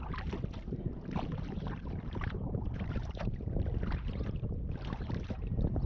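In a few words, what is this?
kayak paddling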